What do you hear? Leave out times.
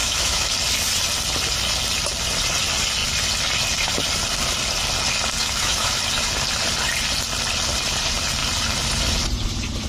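Pieces of rohu fish frying in hot mustard oil in a kadai: a steady sizzle with scattered pops.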